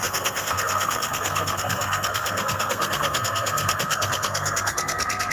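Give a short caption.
Irrigation sprinklers watering a grass football pitch.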